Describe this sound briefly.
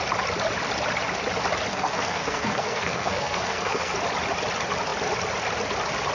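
Shallow stream running over rocks and boulders: a steady, even water noise.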